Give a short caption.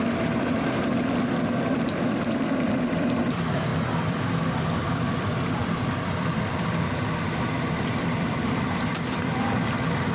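Breaded croquette toast sizzling and bubbling in a deep-fryer of hot oil, a steady frying noise over a low hum.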